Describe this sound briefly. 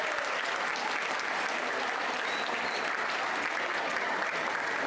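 A large crowd applauding and cheering, with dense clapping throughout and a few shouts rising above it.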